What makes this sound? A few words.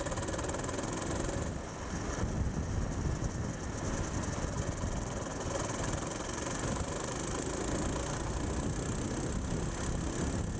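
go-kart engine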